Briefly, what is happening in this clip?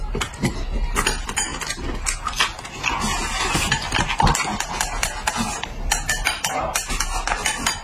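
Eating sounds at a table: chopsticks clicking against porcelain bowls many times over.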